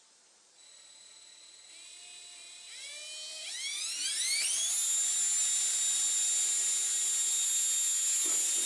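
Handheld power drill boring a hole in the vehicle's front fender sheet metal. The whine rises in pitch over a few seconds, holds steady and high, then stops suddenly about a second before the end, followed by a short click.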